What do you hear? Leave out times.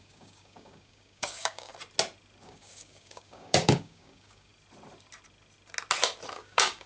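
Plastic ink pad cases being closed and set down: a series of separate sharp clicks and knocks, scattered irregularly, with short pauses between them.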